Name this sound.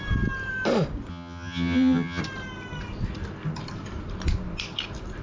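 cat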